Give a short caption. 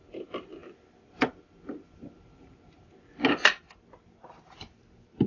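Hands rummaging through a box of old clothes: irregular rustling and bumping, with a few sharp clicks and knocks.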